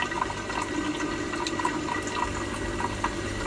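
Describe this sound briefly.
Steady trickle of a home aquarium's filter, with small scattered clicks and smacks of crab shell being picked apart by hand and chewed.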